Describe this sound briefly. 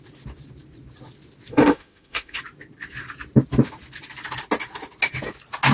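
Cooking sounds: sparse sharp taps and clinks of a bowl and utensils.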